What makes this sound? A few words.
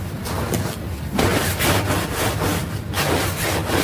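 scrub broom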